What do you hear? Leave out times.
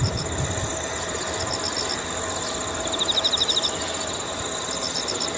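A chorus of insects calling: a steady high-pitched trill.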